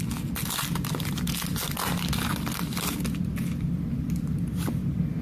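Shiny plastic wrapper of a Pokémon Guardians Rising booster pack being torn open and crinkled by hand: a quick run of sharp crackles, loudest about one and a half seconds in, fading to a few faint ticks in the second half.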